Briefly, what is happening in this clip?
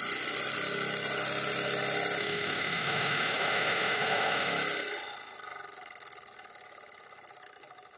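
Jensen #70 toy live steam engine running under steam with a steady whir that slowly grows louder.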